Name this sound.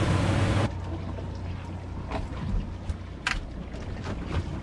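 boat engine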